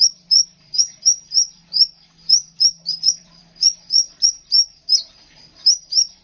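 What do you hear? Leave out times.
Male crimson sunbird singing.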